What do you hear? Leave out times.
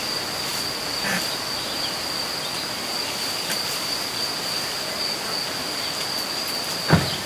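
Insects in the meadow grass trilling steadily at one high pitch without a break.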